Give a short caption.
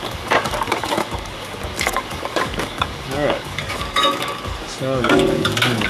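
Sheet-metal engine shroud of an air-cooled Porsche 930 flat-six being worked loose and lifted off by hand: scattered metallic knocks, clicks and rattles with scraping and rustling.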